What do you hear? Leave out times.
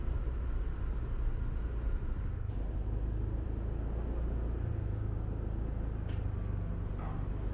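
Motorcycle riding at low speed: a steady low rumble of engine and road noise heard from the rider's position.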